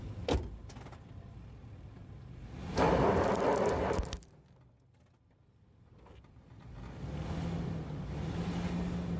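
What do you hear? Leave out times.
2003 Nissan Pathfinder's V6 engine running as the SUV crawls over rocks.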